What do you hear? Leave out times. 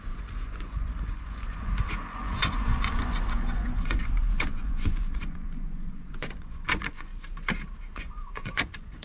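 Scattered plastic clicks, taps and rattles as the shifter trim plate of a 2008 Nissan Frontier's center console is handled and worked down around the gear shift.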